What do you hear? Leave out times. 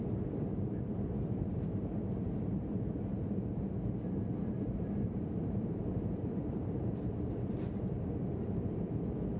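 Airbus A320 cabin noise on approach: a steady roar of the jet engines and rushing air heard from inside the cabin, with a constant hum running through it.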